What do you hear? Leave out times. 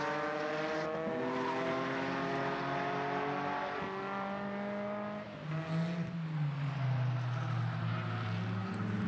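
Tuned twin-turbo Porsche 997 GT2 flat-six accelerating hard on track. The engine pitch climbs and drops back at each gear change, and falls sharply each time the car goes by, several times.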